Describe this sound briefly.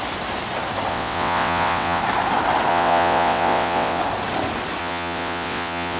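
Spray from a garden hose pattering onto dense citrus foliage and pots, a steady rain-like hiss.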